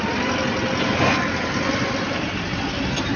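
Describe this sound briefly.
Truck engine running under way, heard from inside the cab, with a steady whine that rises slightly in pitch. A few short knocks and rattles come through as the cab rides over the road.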